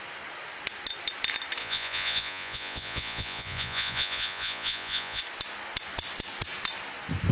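Rapid, irregular metallic taps and clicks on a steel plate as slag and flux crust are knocked off fresh arc-weld beads, several strikes a second, followed by a dull thump near the end.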